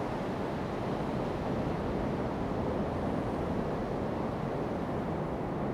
Jinhu Township, Kinmen County - At the beach
At the beach, Sound of the waves
Zoom H2n MS+XY